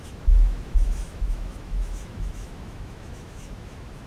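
Felt-tip marker rubbing and tapping against a paper flip-chart pad, with a few low bumps in the first two and a half seconds, then quiet room tone.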